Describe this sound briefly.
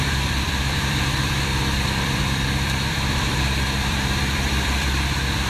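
The piston engine and propeller of a Piper PA-18 Super Cub seaplane droning steadily in level flight, heard from inside the cockpit.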